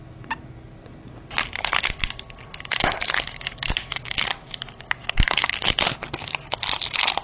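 Fingers crinkling and tearing open a foil-lined sweet wrapper close to the microphone. It is a dense run of sharp crackles starting a little under one and a half seconds in, with brief pauses.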